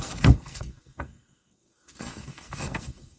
Sound effects > Objects / House appliances
OBJBag-Samsung Galaxy Smartphone, CU Paper, Place Apple or Item, Remove Nicholas Judy TDC
Placing an apple or item in and removing it from paper bag.
apple, item, paper, place